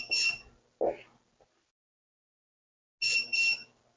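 Electric oven beeping its preheat-ready signal: two short high beeps, then two more about three seconds later. A single soft knock about a second in.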